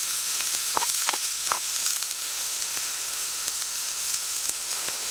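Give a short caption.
Salami slices and cherry tomatoes sizzling steadily in a small camping frying pan, stirred with a wooden spatula that scrapes and taps against the pan now and then.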